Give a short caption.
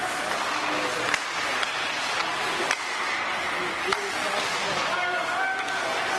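Ice rink practice sounds: skates scraping on the ice, frequent sharp knocks of sticks and pucks, and indistinct voices of players and coaches calling out.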